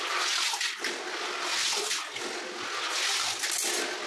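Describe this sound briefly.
Hands washing dry beans in a plastic basin of water in a metal sink: water sloshing and splashing.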